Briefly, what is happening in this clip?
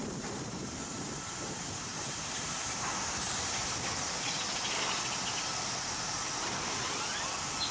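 Mark VII ChoiceWash XT in-bay automatic car wash running over a pickup: a steady noise of spraying water and spinning brushes.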